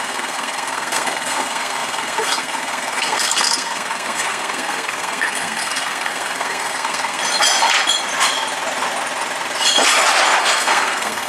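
Glass bottles and containers crashing and clattering as recycling crates are tipped by hand into the side compartments of a split-compartment recycling truck, in several loud bursts over the truck's engine running steadily at idle.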